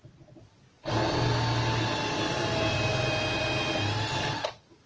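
Handheld electric drill running steadily as a 6 mm bit bores out a hole in an old hard plastic cap. It starts about a second in and stops abruptly after about three and a half seconds.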